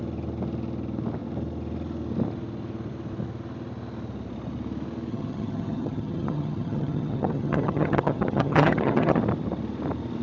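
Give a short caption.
Steady hum of an idling vehicle engine.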